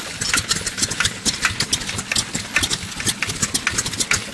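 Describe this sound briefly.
Fulperland Diesel Type FC, a horizontal water-cooled single-cylinder 346 cc farm diesel, running unloaded at a leisurely pace with a steady, even exhaust beat.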